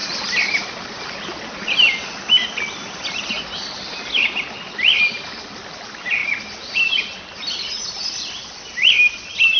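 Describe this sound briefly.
Many birds chirping and calling in short, quick repeated phrases.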